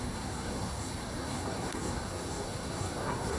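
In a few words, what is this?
cricket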